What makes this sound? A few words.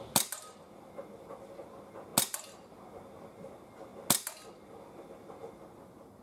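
BB pistol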